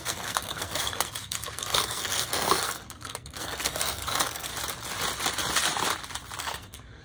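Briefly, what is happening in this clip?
Thin clear plastic bags crinkling and rustling as hands work small bags of diamond-painting drills out of a cellophane outer wrapper.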